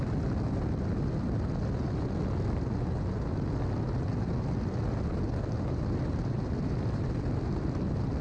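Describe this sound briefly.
Light aircraft's piston engine and propeller running steadily in flight, with a constant rush of airflow past the wing, heard from under the wing.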